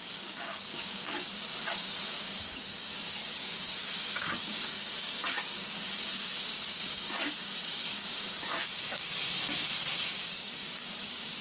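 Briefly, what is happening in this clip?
Vegetables and meat stir-frying in a hot nonstick frying pan: steady sizzling, with a metal slotted spoon clicking and scraping against the pan as the food is tossed.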